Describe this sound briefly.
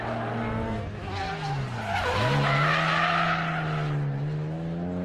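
Rally car engine revving hard, its pitch climbing and dropping again and again through gear changes.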